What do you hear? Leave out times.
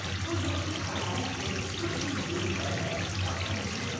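Chicken curry gravy simmering and bubbling in a kadhai on a gas stove as its water cooks off.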